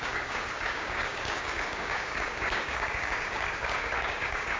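Congregation applauding, steady clapping from many hands.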